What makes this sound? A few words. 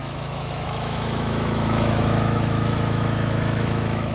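lawn mower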